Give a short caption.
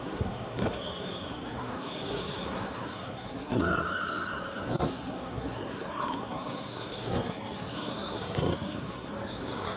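Outdoor ambience: scattered bird chirps and calls over a steady background hiss, broken by a few sharp knocks.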